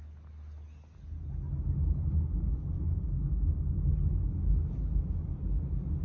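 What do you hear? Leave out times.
A faint steady low hum.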